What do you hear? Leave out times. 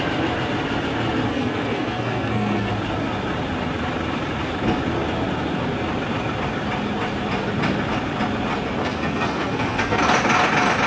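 Diesel bus engine and road noise heard from inside a moving bus, running steadily with slow rises in pitch as it pulls through the gears.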